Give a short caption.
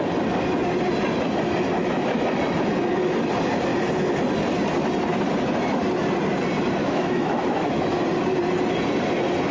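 Covered hopper cars of a freight grain train rolling past, their steel wheels rumbling and clacking steadily over the rails.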